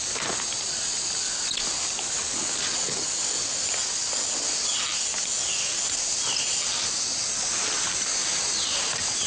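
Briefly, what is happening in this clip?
Tropical rainforest ambience: a steady high hiss of insects.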